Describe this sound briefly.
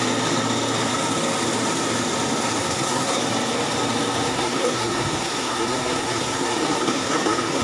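Small cattle-feed pellet machine running, a steady mechanical hum and grinding with a constant high tone. Feed mash is being pressed through it into pellets.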